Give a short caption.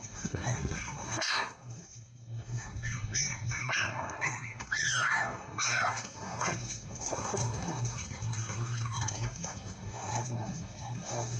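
Prague Ratter puppies at play, giving many short, high yips and squeals with small barks, over a steady low hum.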